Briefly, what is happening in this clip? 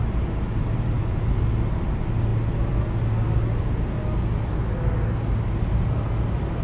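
Sotetsu 8000 series electric train standing at a station platform, heard from inside the car: a steady low hum from the car's onboard equipment.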